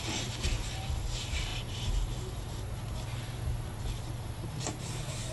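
Hands sliding and rubbing over a sheet of patterned scrapbook paper laid on a cardboard box panel: soft paper rustles, with one short tap about four and a half seconds in.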